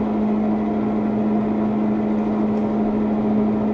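A steady, unchanging hum with a strong low tone and fainter overtones, like a fan or small motor running.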